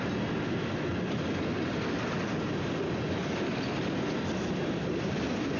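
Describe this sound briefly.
Freight train's covered hopper cars rolling steadily past: loud wheel rumble with the clickety-clack of wheels over rail joints.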